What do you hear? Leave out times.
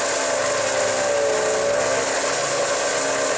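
Haecksler compact wood chipper running under load as branches are fed through it: the engine's pitch sags and recovers again and again as each bunch of branches pulls it down, over the rushing, crackling noise of wood being chipped and blown out of the chute. In a few short stretches the chipping eases and the engine holds a steady high speed.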